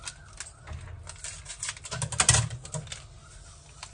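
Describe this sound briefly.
Crockery and utensils handled on a kitchen counter while breakfast is made: scattered clicks, taps and light knocks of cups and a spoon.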